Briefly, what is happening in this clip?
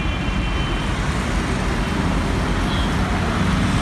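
Busy road traffic of motorbikes, scooters, auto-rickshaws and cars running steadily, with vehicle horns honking several times throughout.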